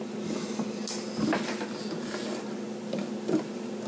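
A few light clicks and knocks of a glass and a beer can being handled on a table, the sharpest about a second in, over a faint steady hum.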